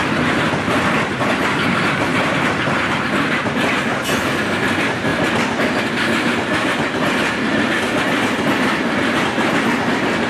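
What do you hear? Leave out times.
Freight train of bogie flat wagons rolling steadily past: a continuous wheel-on-rail rumble with rapid clickety-clack over the rail joints.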